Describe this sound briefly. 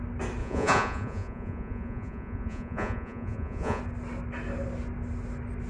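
Steady low hum with scattered clicks and knocks from handling capsicums and dishes on a kitchen counter.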